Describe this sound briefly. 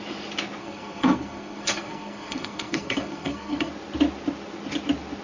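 Irregular small clicks and knocks of hands fitting an amplifier module back into an autochanger record player's cabinet.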